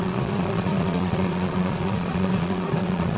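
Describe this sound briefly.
Two-wheel hand tractor's engine running at a steady speed, belt-driving a corn thresher that shells freshly harvested corn, with a steady mechanical hum.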